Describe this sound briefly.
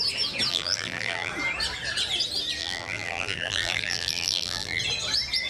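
White-rumped shamas singing in a contest: a dense, unbroken stream of varied whistles, chatters and sweeps from several birds at once.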